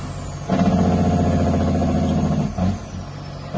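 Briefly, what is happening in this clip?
Heavy truck's diesel engine pulling hard, heard inside the cab.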